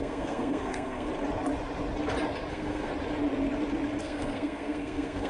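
Carraro Daytona 930 mountain bike rolling along a rough paved road: a steady hum from its knobby tyres under a low rumble of wind on the microphone. A few sharp clicks and rattles from the bike are scattered through.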